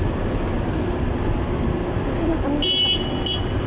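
Steady rumble of road traffic, with two short, high-pitched toots about three seconds in.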